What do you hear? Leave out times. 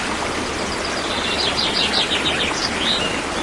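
Steady rushing noise, like running water, with birds chirping now and then and giving a few short rapid trills.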